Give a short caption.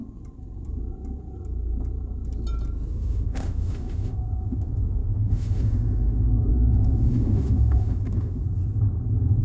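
Fiat Panda driving, engine and road noise heard inside the cabin as a low rumble.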